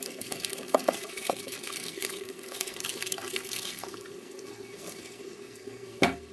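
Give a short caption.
Rice being poured into boiling water in an aluminium pot.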